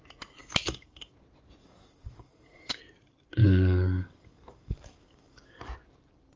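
Spring-loaded solder sucker (desoldering pump) firing with a sharp snap, followed by scattered lighter clicks and taps of tools on the circuit board as solder is cleared from the capacitor holes. About three and a half seconds in, a short low hum lasts under a second.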